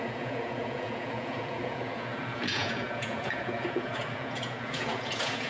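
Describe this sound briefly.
Kitchen sounds at a lit gas stove: a steady low hum.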